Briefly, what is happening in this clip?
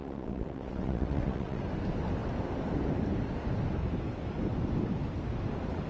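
River water rushing steadily, with wind rumbling on the microphone.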